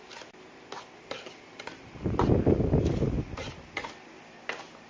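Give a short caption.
Metal spoon stirring a dry corn-flour and sugar mix in a ceramic bowl: repeated clinks and scrapes of steel against the bowl, with duller swells of stirring in between.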